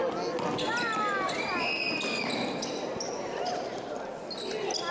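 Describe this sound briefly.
Basketball dribbling on a hardwood gym floor, heard fairly faintly as a few scattered bounces, with faint voices in the gym.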